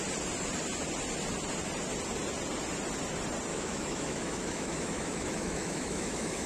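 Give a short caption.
Fast mountain river rushing over rocks, a steady, unbroken white-water noise.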